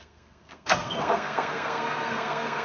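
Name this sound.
lathe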